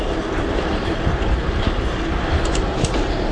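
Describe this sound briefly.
Wind rushing over the microphone of a camera on a moving bicycle, with the steady rumble of the tyres rolling over rough, cracked asphalt.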